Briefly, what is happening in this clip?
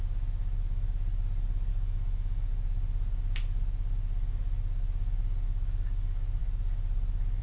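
Steady low hum in the amplified background of a voice-recorder recording of a quiet room.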